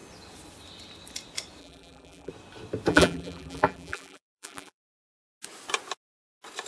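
Small clicks and scrapes of a Phillips screwdriver turning screws into a Briggs & Stratton primer carburetor on its fuel tank, the screws going in loosely one at a time.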